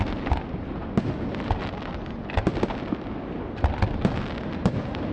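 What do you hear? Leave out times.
Fireworks display.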